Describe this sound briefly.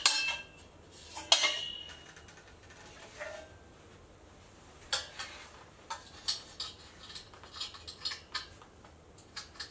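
Metal tubes of a desk frame knocking and clinking together as they are handled and fitted, some strikes ringing briefly. Scattered knocks throughout.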